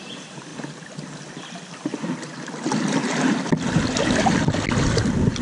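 Water splashing as a hooked brook trout is reeled in to the angler's feet and reached for by hand at the surface. It is soft at first and grows louder with quick splashes about halfway through, joined by a low rumble near the end.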